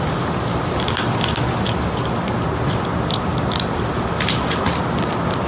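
Kitten crunching dry cat kibble: scattered sharp crunches, a few each second, over a steady low hum.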